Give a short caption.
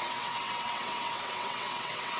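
Handheld hair dryer running steadily: an even rush of air with a constant high whine.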